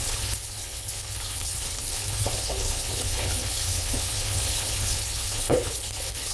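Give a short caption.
Potato and capsicum cubes sizzling steadily in oil in a kadai.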